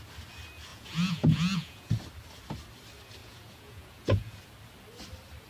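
Duster being worked over a car dashboard and steering wheel, with a few scattered dull knocks as it bumps the hard trim; the loudest knock comes a little under one and a half seconds in and another about four seconds in.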